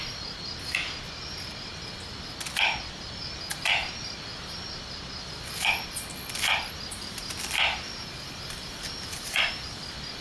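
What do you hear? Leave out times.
Chef's knife chopping celery and onion on a wooden cutting board.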